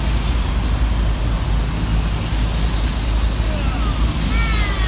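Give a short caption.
Steady outdoor background rumble and hiss.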